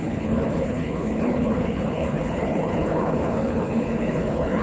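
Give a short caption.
Jet airliner flying overhead: a steady rushing engine noise that slowly grows louder.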